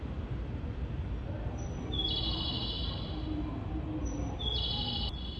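Railway station ambience: a steady low rumble, with a high beeping chime of several steady notes sounding twice, about a second each.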